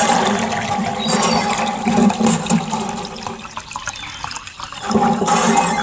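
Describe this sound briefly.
Water gushing from a miniature hand pump's hose and splashing into a small pool as the pump handle is worked, with a steady hum underneath.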